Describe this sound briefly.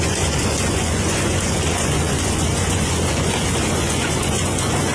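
Steady hiss of water spraying and splashing along the hull of a pole-and-line tuna boat, with scattered light taps.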